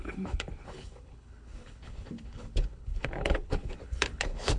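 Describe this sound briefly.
Vinyl-covered cardboard package tray being pushed and worked by hand under the rear window weather stripping: irregular scraping and rustling with scattered knocks and clicks as the tray rubs and bumps against the trim.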